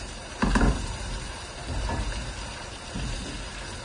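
Beef cubes, onion rounds and crushed garlic sizzling steadily as they fry in a pot, stirred with a spatula.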